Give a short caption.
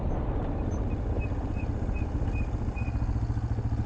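Small off-road vehicle engine running steadily as it rides along a dirt road, heard from a camera on the rider, with a heavy low rumble.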